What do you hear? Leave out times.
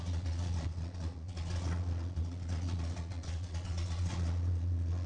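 Rebuilt Chevrolet big-block V8 engine running loud and steady, with a few short revs of the throttle.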